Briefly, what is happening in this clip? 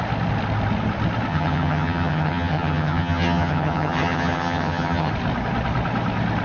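Boat motor running steadily at low speed with a constant low hum.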